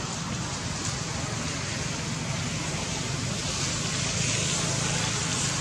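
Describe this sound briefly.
Steady outdoor background noise: a low hum under an even hiss, with no distinct animal calls.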